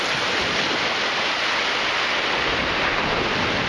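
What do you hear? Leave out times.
Ocean surf breaking and washing up a sandy beach: a steady, unbroken rush of noise.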